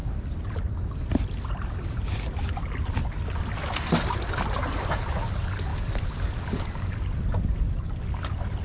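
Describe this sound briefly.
Sea water washing and trickling against breakwater rocks.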